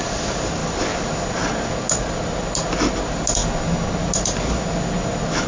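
Computer mouse clicks: about nine short sharp clicks at irregular intervals, some in quick pairs, over a faint steady background hiss.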